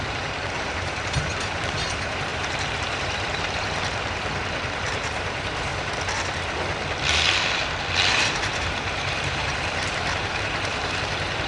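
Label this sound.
steam engine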